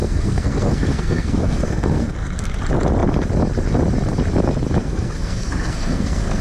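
Loud wind buffeting an action camera's microphone, mixed with the rumble and many small knocks and rattles of a mountain bike riding fast over a rough forest trail.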